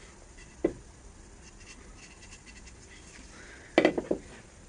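Wooden hatchet handle knocking against a workbench: a single knock about a second in, then a louder clatter of several quick knocks near the end as the handle is set down.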